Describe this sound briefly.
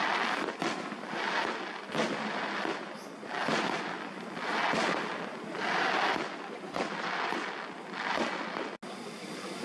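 Aerial fireworks shells bursting.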